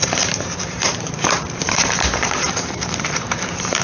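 Clear plastic parts bag crinkling as it is handled, in quick, irregular crackles.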